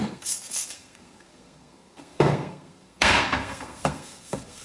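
Kitchen handling noises: a wooden knock about two and a half seconds in, then a louder clatter that dies away over about half a second, followed by a few light clicks.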